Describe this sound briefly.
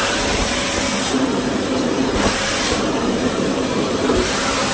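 Sauber vacuum cleaner running with its hand nozzle worked over curtain fabric.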